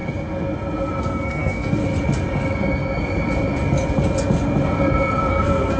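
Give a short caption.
Freight train wagons rolling past at low speed with a steady rumble and scattered wheel clacks. Steady high-pitched tones, the wheels squealing on the rails, run over the top throughout.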